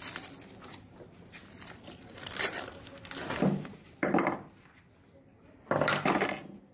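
Plastic wrapping crinkling as it is pulled off a spool of enamelled copper winding wire, with three sharper knocks and clinks in the second half, the last one ringing briefly.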